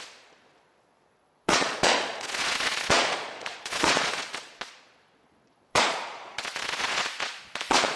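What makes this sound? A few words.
fireworks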